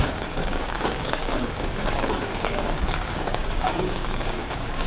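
Steady patter and hiss of rain on a busy city street.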